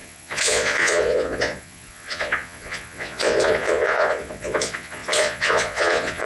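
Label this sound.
cat toy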